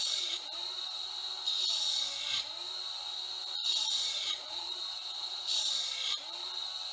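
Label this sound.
die grinder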